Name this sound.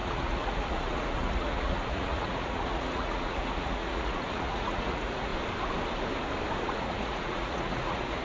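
stream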